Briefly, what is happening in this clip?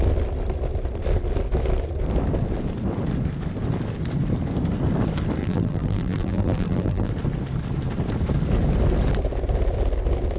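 Steady wind rushing over the microphone of a camera on a moving bicycle's handlebars, heaviest in the bass, with the bike rolling along underneath.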